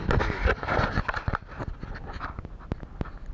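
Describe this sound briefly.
Rustling, scraping and clicking of a hand or sleeve handling the camera right against its microphone.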